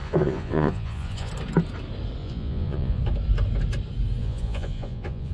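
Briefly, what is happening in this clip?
Tool-handling clicks and knocks as test leads and locking pliers are handled against the machine's metal.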